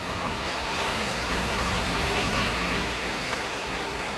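Steady rush of heavy rain and floodwater, with a car driving through the water close by: a low engine hum and tyre wash swell about a second in and ease off toward the end.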